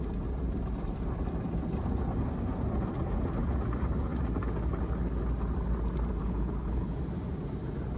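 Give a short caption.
Automatic car wash heard from inside the car: a steady low rumble of the wash machinery with water spray and brushes working over the windshield.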